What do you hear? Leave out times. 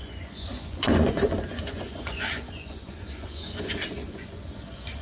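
Small birds chirping in short, falling calls on and off.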